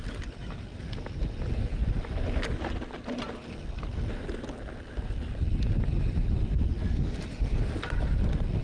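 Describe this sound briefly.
Specialized Enduro 29 mountain bike rolling down a dirt singletrack: tyre noise on dirt with the bike rattling and knocking sharply over bumps a handful of times. Wind buffets the handlebar camera's microphone.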